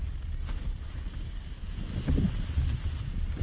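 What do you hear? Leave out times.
Off-road inline skates with large pneumatic wheels rolling and striding through grass, a run of swishing strokes under a steady low rumble of wind on the camera microphone.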